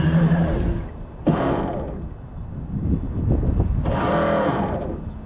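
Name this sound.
electric motor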